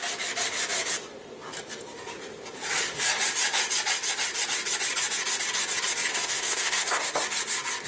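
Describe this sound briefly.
Hand sanding of a wooden model-glider fuselage with sandpaper on a wooden sanding block, in quick, steady back-and-forth strokes.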